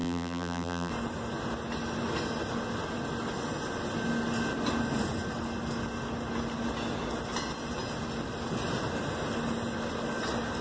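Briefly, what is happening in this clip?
Double-stack intermodal container train rolling past at close range: a steady rumble of steel wheels on rail, with a constant low hum underneath.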